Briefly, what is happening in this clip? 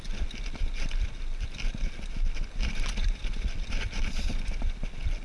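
Cannondale Trail 7 hardtail mountain bike ridden slowly over a dirt trail.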